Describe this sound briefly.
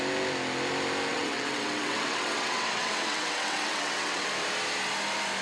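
Supercharged engines of a modified pulling tractor running at full throttle while dragging the weight sled. A loud, steady high-revving drone whose pitch wavers slightly as the engines load and unload.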